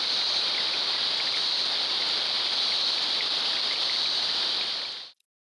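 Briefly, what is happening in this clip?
Steady outdoor hiss picked up by a trail camera's microphone at a creek.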